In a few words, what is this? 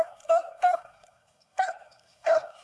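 beagle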